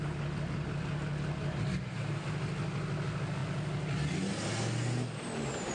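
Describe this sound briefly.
Lifted Duramax V8 turbo-diesel pickup driving and revving through mud on a dirt road.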